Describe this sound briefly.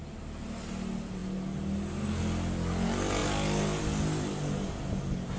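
A motor vehicle's engine passes close by.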